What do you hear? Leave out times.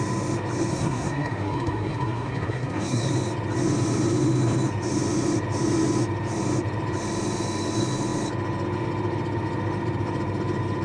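Wire wheel spinning in a bench pillar drill, with rusty iron vice parts pressed against it to strip off the rust: a steady, unbroken scratchy brushing of wire on metal.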